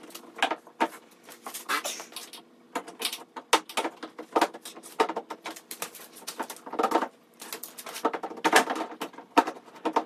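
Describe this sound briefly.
Irregular small clicks, taps and plastic knocks as bolts and the plastic headlight housing of a 2017 Toyota Tundra are worked loose by hand and tool, over a faint steady hum.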